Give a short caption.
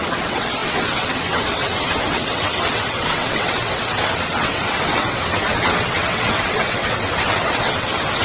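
Hailstorm with heavy rain: a dense, steady hiss of falling precipitation, thick with small sharp ticks of hailstones striking the ground and nearby surfaces.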